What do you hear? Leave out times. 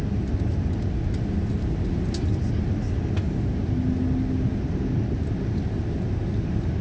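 Steady low roar of a Boeing 787-9 airliner in flight, heard inside the cabin: engine and airflow noise.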